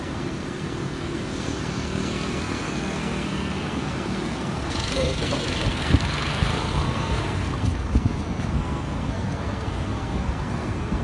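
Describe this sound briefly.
Road traffic noise, a steady rumble of cars on the road, with indistinct voices in the background.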